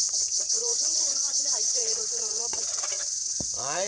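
Loud chorus of insects: a shrill, steady high buzz that pulses rapidly. A brief knock comes near the end.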